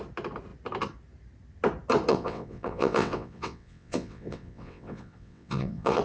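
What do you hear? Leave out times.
Hand screwdriver backing Phillips screws out of a Riccar 8900 vacuum's plastic front cover: a run of small, irregular clicks and ticks.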